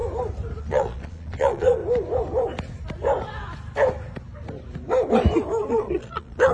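A dog barking several times, with wavering, whining cries in between.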